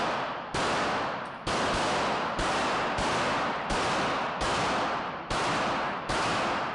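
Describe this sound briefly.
A rifle and pistols firing rapidly together, echoing in an indoor shooting range.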